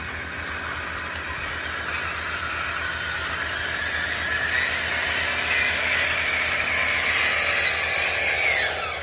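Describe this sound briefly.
Electric drive motors and gears of a radio-controlled model construction vehicle whining under a steady low hum.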